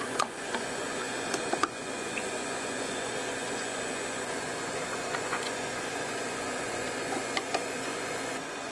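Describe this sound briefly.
Spatulas stirring and scraping thick cake batter against stainless steel bowls, with scattered knocks on the metal.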